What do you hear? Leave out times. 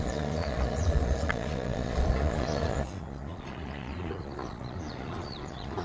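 Birds chirping over outdoor ambience.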